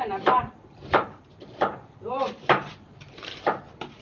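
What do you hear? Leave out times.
Firewood being handled at a wood fire.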